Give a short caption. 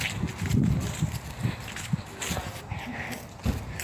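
Handling noise from a phone being passed between hands with a finger over it: rubbing and scattered bumps.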